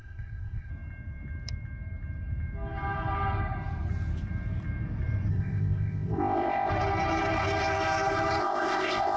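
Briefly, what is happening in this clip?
Illinois Central diesel locomotive leading an intermodal train, sounding its multi-chime air horn at a grade crossing in several blasts.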